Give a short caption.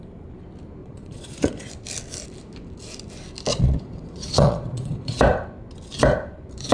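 Kitchen knife cutting napa cabbage leaves on a wooden cutting board: irregular crisp cuts and knocks on the board.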